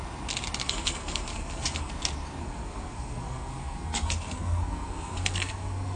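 A small hand-held cat toy rattling in short bursts of quick clicks as it is shaken, over a steady low rumble.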